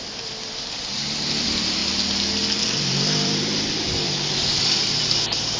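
A car driving past close by: its engine note and tyre hiss grow louder from about half a second in and are loudest around the middle.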